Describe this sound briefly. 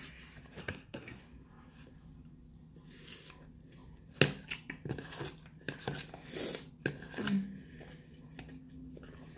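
Metal spoon scraping and clicking inside a plastic food container, with chewing in between.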